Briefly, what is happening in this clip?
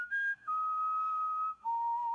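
A tune whistled in clear single notes. Two similar phrases of short notes step down and end on a longer note with a wavering vibrato.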